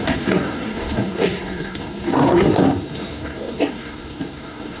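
Water running into a bathtub from a tap or handheld shower, with short splashes as a wet puppy is bathed. A louder burst of splashing comes about two and a half seconds in.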